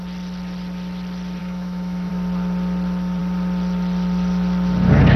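Steady electrical mains hum: one low buzzing tone with a ladder of fainter higher overtones, holding level and cutting off just before the end.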